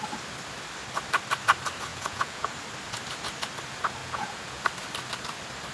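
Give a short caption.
Kitchen knife chopping shallots and green chili on a wooden cutting board.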